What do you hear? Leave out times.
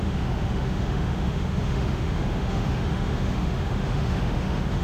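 A 1958 Chevrolet Biscayne's 283 V8 and its road noise, heard from inside the cabin while driving. A steady low rumble mixes with tyre and wind noise and grows gradually louder as the car gathers speed on the highway.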